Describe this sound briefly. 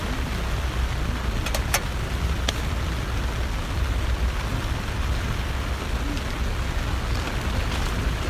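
Steady rain falling on the tent fly, heard from inside the tent.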